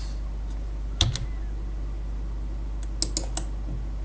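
A few faint computer keyboard clicks: two about a second in and a quick cluster of three or four near the end, over a low steady hum.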